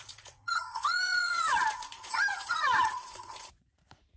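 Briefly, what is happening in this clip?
A very high-pitched voice squealing in several wavering, arching cries with no words.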